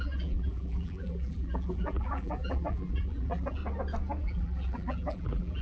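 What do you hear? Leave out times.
Chickens clucking, short calls coming in quick runs, over a steady low hum.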